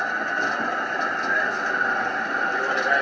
Sound effects > Vehicles
tram sounds emmanuel 16
tram, 23